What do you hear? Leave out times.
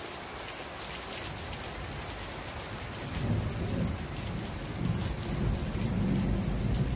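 Heavy rain pouring down steadily, with thunder rolling low several times.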